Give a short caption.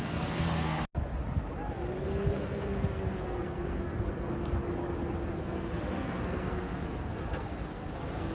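Road traffic dominated by large diesel route buses driving through an intersection.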